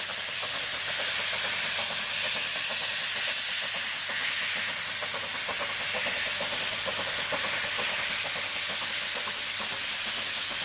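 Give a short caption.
Nilgiri Mountain Railway X-class oil-fired steam rack locomotive running past and pulling away up the line, giving a steady loud hiss of steam with a low hum beneath it.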